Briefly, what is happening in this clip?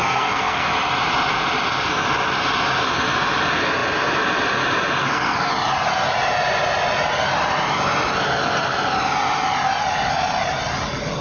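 Handheld gas torch flame blowing with a steady rushing hiss while it heats molten silver during the pour.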